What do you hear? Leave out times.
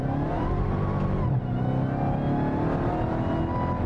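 A 2021 Dodge Charger Hellcat's supercharged 6.2-litre V8 under full throttle, heard from inside the cabin.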